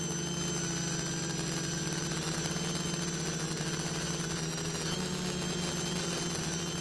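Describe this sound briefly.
Multirotor drone's electric motors and propellers, heard from its on-board camera.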